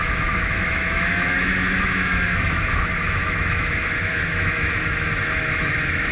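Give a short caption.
Snowmobile engine running under way.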